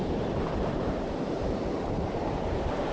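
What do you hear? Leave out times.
Sea surf washing up the beach in a steady rush, with wind buffeting the microphone.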